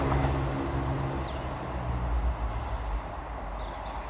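Class 170 Turbostar diesel multiple unit moving away, its engine drone and low rumble fading steadily, with the engine's hum dying out about two seconds in. A few bird chirps near the start.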